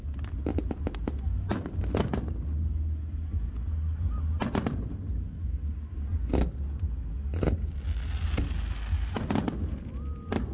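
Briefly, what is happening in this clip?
Fireworks display.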